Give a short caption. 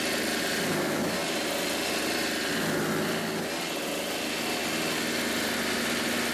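Toro CCR Powerlite snowblower's Tecumseh two-stroke engine running steadily at speed.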